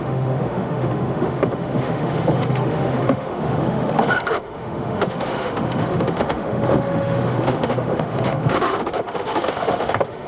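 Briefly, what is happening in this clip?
Sea water lapping and splashing against a small open boat, with wind on the microphone.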